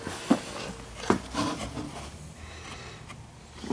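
A few light, sharp metal clicks and knocks as the shaft and gears of a Harley-Davidson four-speed transmission are shifted in its case.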